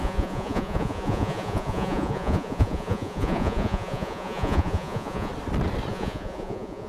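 Passenger trains running at speed on parallel tracks, heard through an open coach window: a loud rumble of wheels on rails with scattered clacks, and wind rushing over the microphone.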